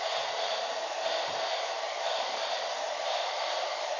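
Battery-powered toy steam train running across a tile floor: a steady motor whir with a hiss that pulses about once a second.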